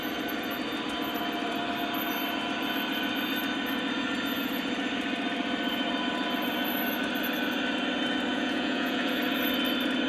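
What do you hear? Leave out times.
O scale model freight cars rolling along the track.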